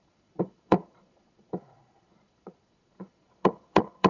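Axe chopping off the end of a snowmobile's frayed starter cord: about eight sharp blows at uneven intervals, with three quick, loud ones near the end.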